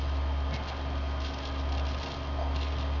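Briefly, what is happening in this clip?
Coarse glitter sprinkled by hand onto a glue-coated cardboard carton box and a plastic tray, faint and light, over a steady low background hum.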